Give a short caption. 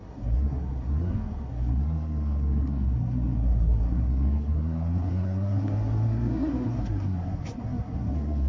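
1955 Fargo truck driving, heard from inside the cab: engine drone mixed with road noise.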